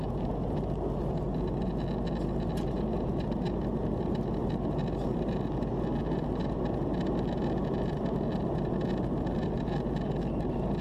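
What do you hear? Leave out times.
Steady cabin noise inside an Airbus A330-300 at high altitude: the low rush of air along the fuselage and the hum of its GE CF6 engines, with a few faint clicks.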